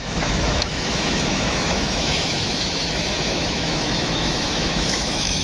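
Woodmaster three-way corner-block drilling machine running, its spindle motors whirring as angled drill bits bore into a triangular wooden block, over a steady rushing noise. A short knock sounds about half a second in.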